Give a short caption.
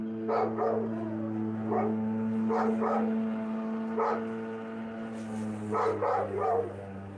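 A dog barking in repeated clusters of three to five quick barks, over the steady hum of an electric lawn mower running.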